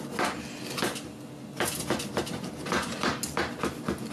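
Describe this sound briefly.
Metal spatula scraping and clicking against the side of a metal cake pan as it is worked around the edge to loosen a baked cake.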